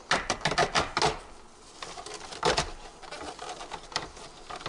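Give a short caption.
Plastic clicks and knocks of a GM S-truck's analog instrument cluster being wriggled out of its tight opening in the dash.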